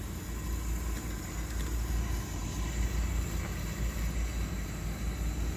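Engine-driven heavy-duty trailer-mounted flood pumps running steadily, a deep even rumble, as they pump floodwater.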